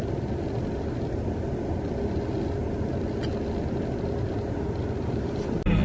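Steady low rumble of a car's cabin noise, with a faint hum. A little before the end it jumps suddenly louder.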